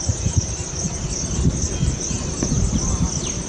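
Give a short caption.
Insects chirping in a steady, high-pitched, evenly pulsing chorus.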